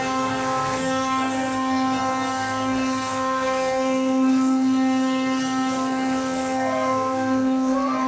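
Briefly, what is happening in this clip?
Wooden ox-cart axles singing: the wooden axles turning in the carts' wooden bearings give a steady, droning squeal of several overlapping tones, some fading in and out as the carts roll on.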